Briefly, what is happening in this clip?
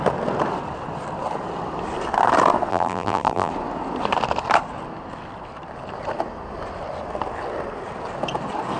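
Skateboard wheels rolling over pavement, broken several times by sharp wooden clacks of the board popping and landing.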